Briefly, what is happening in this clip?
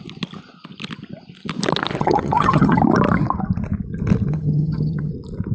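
Muffled rubbing and scraping handling noise from a phone in a waterproof pouch as a hand gropes over wet rock.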